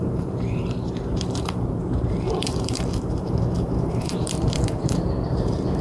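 Eastern chipmunk cracking open and chewing peanut shells close to the microphone: a few short runs of sharp, dry crunches, the busiest in the second half.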